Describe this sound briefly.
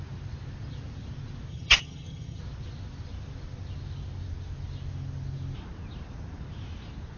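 A vehicle passing on the road.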